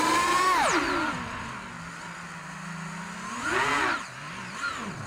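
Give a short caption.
The four brushless motors and propellers of a 5-inch FPV racing quadcopter on a 4S battery whine at high throttle, heard from a camera mounted on the drone. The pitch rises as the throttle is punched and the sound drops away several times when the throttle is cut for flips and dives.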